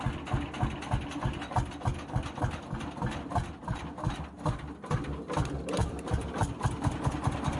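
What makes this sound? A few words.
tractor engine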